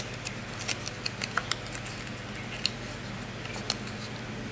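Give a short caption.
Foil-coated paper nail forms crinkling and crackling as they are handled and bent in the fingers, in many small scattered crackles.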